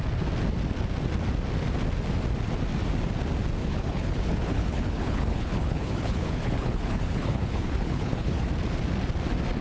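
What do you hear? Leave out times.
Wind buffeting the microphone of a camera mounted on a flying radio-controlled Twin Otter model, a steady rush heaviest in the lows.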